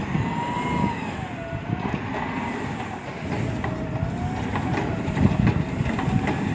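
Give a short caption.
Garbage truck's diesel engine running and revving at the curb, with a whine that rises and falls as its hydraulics work.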